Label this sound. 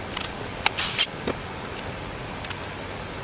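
belt sander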